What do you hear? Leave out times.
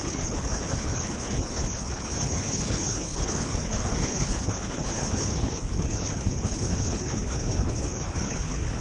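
Wind buffeting an action camera's microphone while kiteskiing fast over snow: a loud, steady, gusting rumble with a constant high hiss above it.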